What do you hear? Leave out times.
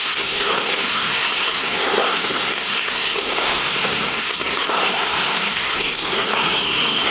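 Boiled eggs frying in hot mustard oil in a steel wok.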